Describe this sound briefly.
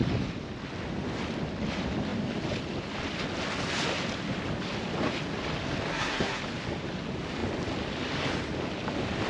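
Wind buffeting the microphone over the rush and splash of waves along the hull of a sailboat sailing hard into a choppy sea.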